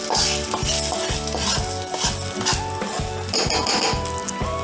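Hot oil tempering of mustard seeds, dal, red chilli and curry leaves sizzling as it is tipped from a small iron tempering pan into a steel pot of cooked banana-stem kootu, with a wooden spatula scraping and knocking against the metal. A cluster of sharp knocks about three and a half seconds in as the pan is scraped empty.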